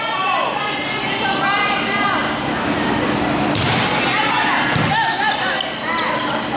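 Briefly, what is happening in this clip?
A volleyball rally on an indoor court: the ball is struck several times with sharp slaps and thuds.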